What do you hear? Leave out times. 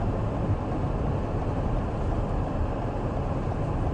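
Steady low rumble of a vehicle driving on a snow-covered highway.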